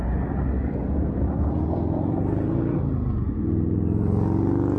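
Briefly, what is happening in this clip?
Road traffic on a wide city street: cars driving past.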